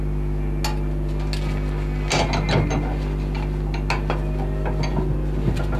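Cast-iron bench vise being loosened and reset: a sharp metallic clack about two seconds in, then a run of lighter clicks and knocks as the handle is worked and the wooden block is shifted in the jaws.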